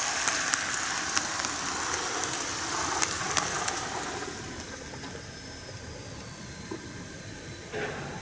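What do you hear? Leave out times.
N gauge model trains running on track: a steady high-pitched rushing of wheels and motors with many small clicks at the rail joints.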